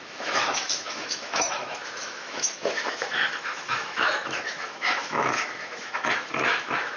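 Husky puppy making short whimpering and panting noises in irregular bursts while it clings to and mouths at a person's leg.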